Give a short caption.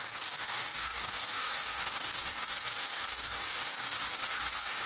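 Cubes of paneer sizzling steadily as they fry in a little oil in a pan. The sizzle swells and eases as the pieces are turned over with a fork.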